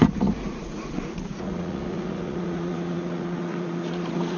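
A steady mechanical hum, one low tone with overtones, sets in about one and a half seconds in and holds level, after a short stretch of uneven rustling.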